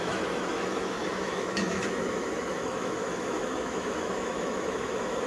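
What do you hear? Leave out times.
Pressurized kerosene stove burner running on filtered waste cooking oil, its flame giving a steady rushing noise.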